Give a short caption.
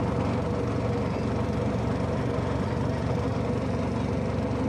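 Small air-cooled boat engine running steadily, a constant mechanical drone with no change in speed.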